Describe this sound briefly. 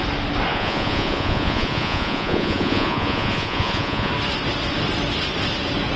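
Steady, loud mechanical din of a steel rolling mill's cooling bed and roller table running as hot steel bars are moved across the bed, with a faint steady hum under it.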